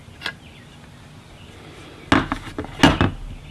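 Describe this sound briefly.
Parts of a Crosman 761XL air gun being handled and fitted together.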